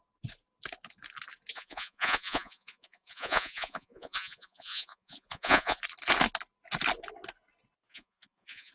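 Crinkly plastic wrapper on a pack of trading cards crackling and rustling in quick bursts as it is torn open and handled, followed by a few light clicks near the end.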